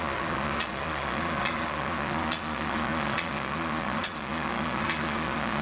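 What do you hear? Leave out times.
20K hydraulic intensifier pump running on its test stand.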